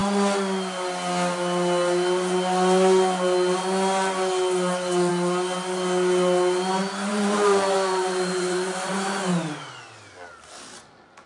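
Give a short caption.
Dual-action orbital sander running on an aluminum snowmobile tunnel panel.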